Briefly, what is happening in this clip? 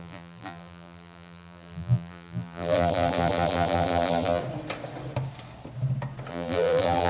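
Domestic electric sewing machine stitching in three short runs, stopping and starting.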